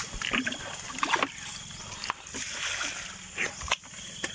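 Shallow muddy water splashing and sloshing, with scattered small knocks.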